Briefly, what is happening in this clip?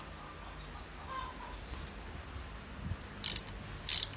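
Clicks and clinks of metal parts and a screwdriver as an old aluminium-bodied jigsaw is taken apart.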